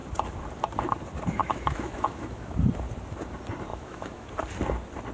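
Irregular knocks, taps and scuffs of a climber's hands and feet gripping and moving on bare rock, with a heavier thump about two and a half seconds in.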